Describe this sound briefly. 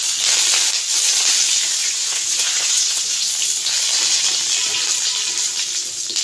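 Chopped garlic, ginger, green chilli and curry leaves sizzling steadily in a little hot oil in a metal kadhai. A metal spatula scrapes and taps the pan now and then as they are stirred.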